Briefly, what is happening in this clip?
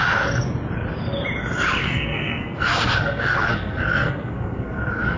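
Birds chirping, a string of short repeated calls over faint outdoor background noise.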